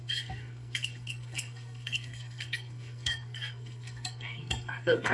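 Metal forks scraping and clinking against ceramic bowls as spicy instant noodles are stirred through their sauce, in short, scattered clicks. A steady low hum runs underneath.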